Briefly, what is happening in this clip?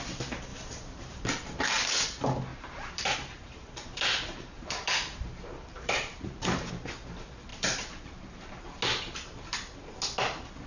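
Hockey card packs, foil wrappers and cardboard boxes being handled: irregular crinkling, rustling and sharp clicks, with a few denser stretches of crinkling.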